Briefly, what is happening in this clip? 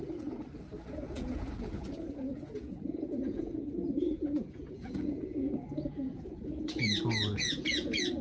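Domestic pigeons cooing in a low, continuous burble.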